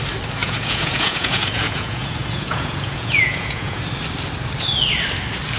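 Rustling and crackling in dry leaf litter as macaques forage. Two short, high calls that fall in pitch come about three and four and a half seconds in.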